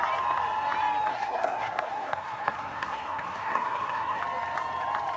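A crowd of many voices talking and calling out at once, overlapping, with frequent short clicks throughout.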